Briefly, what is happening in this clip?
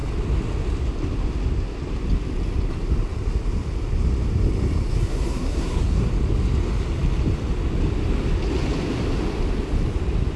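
Wind buffeting the microphone in a steady low rumble, with ocean surf washing and splashing over jetty rocks.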